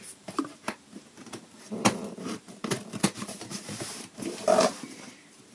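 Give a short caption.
A taped cardboard shipping box being cut open with a knife and pulled apart: irregular scraping and tearing of packing tape and cardboard, with sharp knocks and rustles as the box is handled and its flaps are opened.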